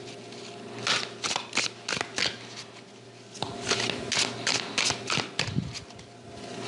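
A deck of cards shuffled by hand: two runs of quick, soft card slaps with a short pause between them.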